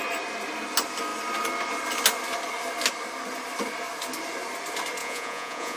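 A few sharp clicks and knocks of metal parts of an assembled shooting rest being handled and set down on a table, the loudest about two seconds in, over a steady background hum.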